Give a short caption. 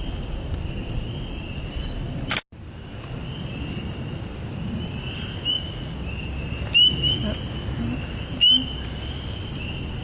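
A steady high-pitched chorus of frogs calling from the pool.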